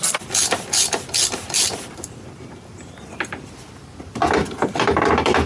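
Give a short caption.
Ratchet wrench clicking as it undoes the oil filter housing cap on a Volvo five-cylinder diesel engine.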